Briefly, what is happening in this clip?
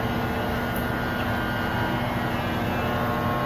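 Electric hair clippers running with a steady buzzing hum as they cut hair.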